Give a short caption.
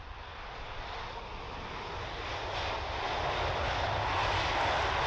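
Twin jet engines of a Delta Airbus A330-300 on its landing roll just after touchdown.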